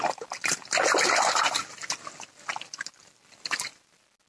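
Water splashing and a mesh fishing keep net being handled in shallow water, with a burst of sloshing about a second in and a few faint knocks after it.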